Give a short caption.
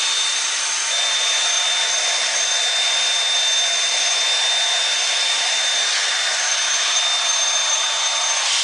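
Dyson vacuum cleaner running steadily with a high whine over a rush of air as its brush nozzle is drawn through a cat's fur.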